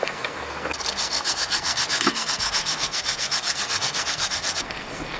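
Yam being grated for tororo: fast, even rasping strokes, about ten a second, that start about half a second in and stop abruptly near the end.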